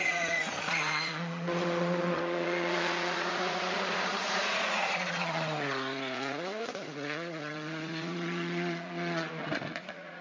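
Škoda Fabia rally cars at full throttle, the engine held at a high, steady pitch. About six seconds in, the revs drop sharply and climb back fast as the car lifts off and accelerates away again. The note falls away near the end.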